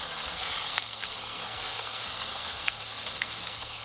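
Marinated yellowfin tuna pieces searing in very hot oil in a frying pan on high heat: a steady sizzle with a few sharp pops of spitting oil.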